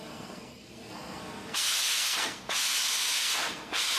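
Oxy-fuel cutting torch releasing gas through its tip in two loud hissing bursts, each about a second long, starting a little under halfway through.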